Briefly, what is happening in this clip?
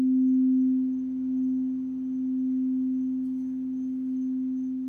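Crystal singing bowls ringing. One low bowl tone is held throughout with a slow wavering pulse.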